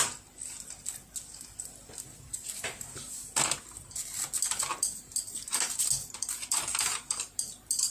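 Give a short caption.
A child eating: utensils click and scrape against a rice bowl and a small food tray.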